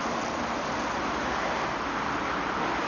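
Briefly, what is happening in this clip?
Steady road traffic noise, an even rush of cars passing on a nearby main road.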